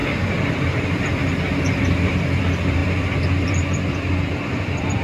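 Running engine and road noise of a moving vehicle: a steady low drone with no change in pace.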